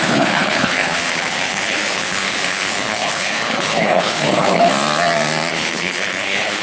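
Several racing dirt-bike engines revving hard, their pitches rising and falling over one another as the bikes accelerate and race through the track.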